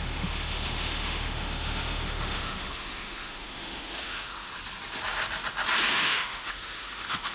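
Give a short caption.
Garden hose with a brass spray nozzle hissing as it sprays water over a raw whole pig carcass lying on plastic sheeting. The spray swells and dips in strength as it is moved over the carcass.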